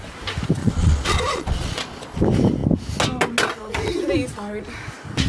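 Handheld camera being jostled while carried: irregular rumbling thumps of handling noise, a few sharp clicks about three seconds in, and brief bits of voices.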